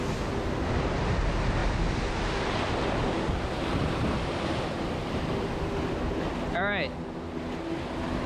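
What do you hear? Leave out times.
Sea surf breaking and churning against rocks below, a steady rushing wash, with wind buffeting the microphone.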